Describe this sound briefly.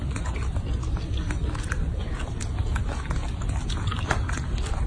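Baby monkey chewing and biting into a cherry, with many small wet clicks and smacks over a steady low rumble.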